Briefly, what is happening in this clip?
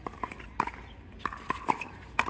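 Long pickleball rally.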